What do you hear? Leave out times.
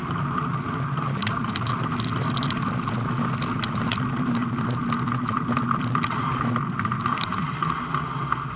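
Bicycle rolling over packed snow, picked up by a camera mounted on the bike.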